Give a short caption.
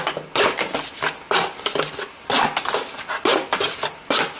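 A thin, freshly sharpened handmade knife with a 17-degree edge slicing through sheets of paper and strips of cardboard.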